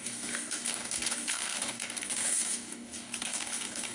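Clear plastic bag of dry baking mix crinkling in quick, irregular crackles as it is shaken empty over a stainless steel mixing bowl.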